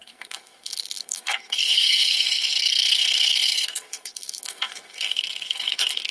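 A stiff brush with isopropyl alcohol scrubbing the solder side of a circuit board: a rapid scratchy bristle scrubbing for about two seconds, then lighter brushing strokes, with small clicks and taps of the brush and bottle around it.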